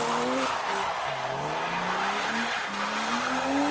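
BMW E36 coupe drifting on wet tarmac: the engine is held at high revs, its pitch dipping about a second in and then climbing steadily, while the spinning rear tyres skid and hiss.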